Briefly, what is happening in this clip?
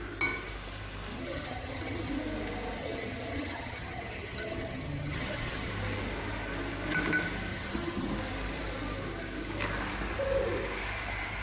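A spatula stirring and scraping a sizzling onion-and-tomato curry base in a metal pot, with frequent clinks and scrapes of the utensil against the pot.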